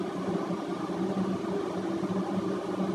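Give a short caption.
Running engine-room machinery: a loud, steady drone with a strong low hum that never changes.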